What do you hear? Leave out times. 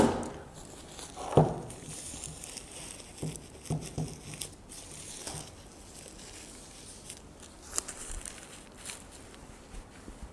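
White wrapping paper rustling and crumpling as it is pulled out and handled while unpacking new sneakers.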